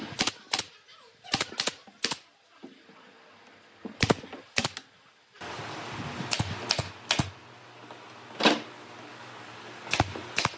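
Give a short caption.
Pneumatic nail gun firing nails into pine pallet boards: sharp snaps, mostly in quick groups of two or three, about two dozen in all, with pauses between the groups.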